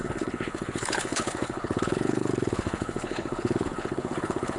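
SSR 110cc pit bike's single-cylinder four-stroke engine running with a rapid, even putter at low speed, getting louder for a moment about two seconds in.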